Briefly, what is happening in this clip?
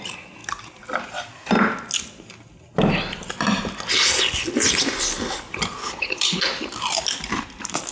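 Several people eating at a table: chewing, biting and slurping tteokbokki and fried chicken from bowls.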